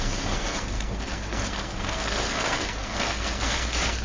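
Plastic wrapping rustling and crinkling as it is handled and pulled off a fursuit tail, with a few louder crinkles midway and a low steady hum underneath.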